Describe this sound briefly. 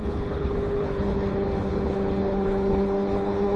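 Kawasaki ZX-6R inline-four engine running on the move, its note climbing slowly.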